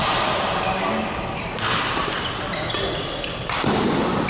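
Badminton rally in a large hall: several sharp racket hits on the shuttlecock, one to two seconds apart, with brief squeaks of court shoes over background chatter.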